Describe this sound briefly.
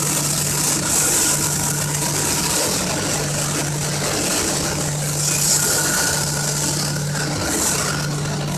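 Automatic spray painting line for long wood panels running: a steady din of machinery and hissing air.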